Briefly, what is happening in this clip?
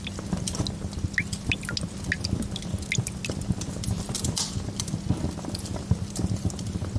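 Wood fire crackling in a fireplace: irregular sharp pops and snaps over a steady low rumble, with a few louder pops.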